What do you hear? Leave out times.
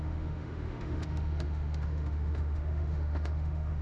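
Small fishing boat's motor running with a steady low drone while underway.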